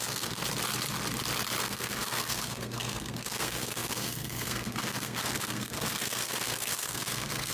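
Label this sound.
tissue paper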